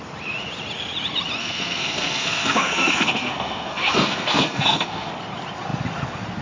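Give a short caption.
Radio-controlled truck's motor and drivetrain whining at a high pitch in several throttle bursts, rising and falling as it is driven, with scattered sharp knocks.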